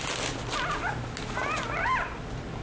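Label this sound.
puppy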